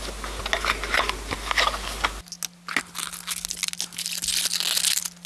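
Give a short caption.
Small plastic clicks and taps as toy figures and their plastic food-shaped containers are handled.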